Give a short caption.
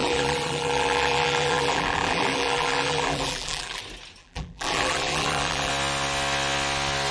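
Corded SDS rotary hammer with a chisel bit chipping plaster and brick off a wall, its rapid blows blurring into a steady, even buzz.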